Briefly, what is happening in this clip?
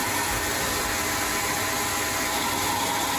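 CNC lathe running steadily with a spindle whine while an insert tool takes rough-turning passes along a metal propeller shaft.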